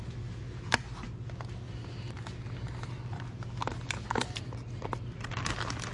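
Small items being handled on a table: a sharp click about half a second in, a few scattered knocks, and plastic zip-top bags crinkling near the end, over a steady low hum.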